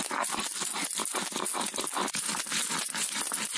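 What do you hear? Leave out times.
Stone roller grinding whole spices and dried red chillies on a wet sil-batta stone slab: a rapid run of rough scraping and crunching strokes as the roller is pushed back and forth, with glass bangles clinking along with each stroke.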